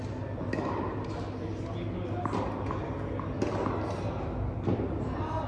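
Tennis balls bouncing on the court and being struck by rackets in a large indoor tennis hall: a scattered series of short, sharp knocks, with indistinct voices in the background.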